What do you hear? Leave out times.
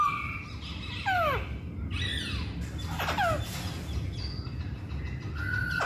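Masked laughingthrush (poksay hongkong) calling: a busy run of sharp chirps and quick falling whistled notes.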